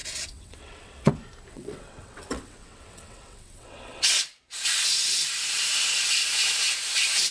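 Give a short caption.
Aerosol carburetor cleaner sprayed through a thin extension straw into a small brass carburetor metering jet in a quick series of short bursts.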